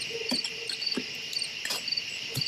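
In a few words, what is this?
cricket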